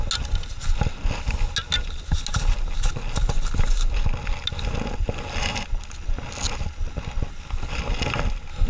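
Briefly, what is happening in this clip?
Skis hissing and scraping over packed snow through a run of turns, with short scrapes and clicks and surges of hiss. Wind rumbles low on the microphone throughout.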